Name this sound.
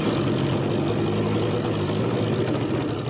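electric starter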